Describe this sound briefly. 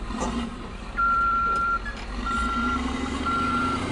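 Wheel loader's diesel engine running under load as it raises and tips its bucket.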